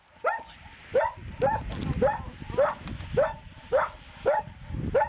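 A dog barking over and over in a steady run of short, sharp barks, about two a second.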